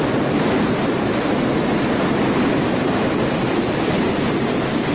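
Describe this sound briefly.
Fast whitewater in a mountain creek, rushing loudly and steadily as it pours out of a concrete tunnel outlet and over rocks.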